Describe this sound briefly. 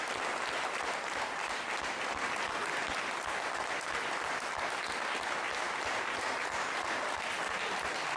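Theatre audience applauding, a dense clatter of many hands clapping.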